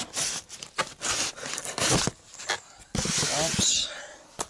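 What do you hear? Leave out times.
Scissors cutting and scraping at a cardboard box and its packing tape, with handling clicks and knocks.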